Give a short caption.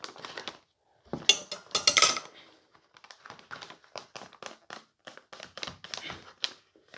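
Mountain House freeze-dried meal pouch crinkling and crackling as it is handled and the rehydrating rice is stirred and mixed inside it. The crackles are irregular.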